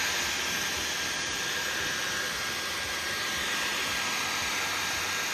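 Dyson V15 Detect cordless stick vacuum running on Boost, its highest power mode: a loud, steady rushing hiss with a faint, thin, steady whine in it.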